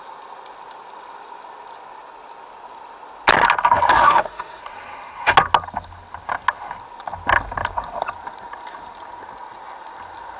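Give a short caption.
Underwater sound from a spearfishing dive: a steady faint hiss with a thin hum, broken by several sharp clicks and knocks from the diver's gear and by short rushes of churning water.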